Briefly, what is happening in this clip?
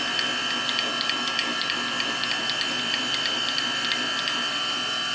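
Taft Pierce 1 TP reciprocating surface grinder running under power: a steady motor whine and hum.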